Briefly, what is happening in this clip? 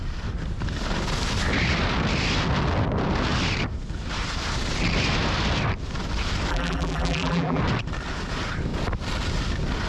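Heavy wind buffeting the microphone at speed: a loud, steady rush with a deep rumble and a few brief dips.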